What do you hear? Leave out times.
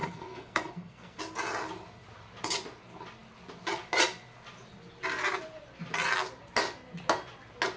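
A spatula scraping and knocking against a honeycomb stainless steel wok while flaked fried milkfish is stir-fried.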